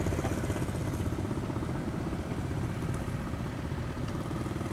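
Barge engine running steadily at low speed with a fast, even chugging.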